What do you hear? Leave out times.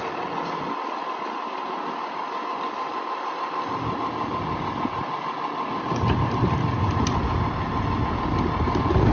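Front-loading garbage truck with a Heil Curotto-Can automated arm working a route: a steady high whine runs throughout.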